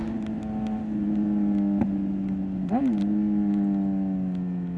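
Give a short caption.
BMW S1000RR inline-four engine pulling on the road.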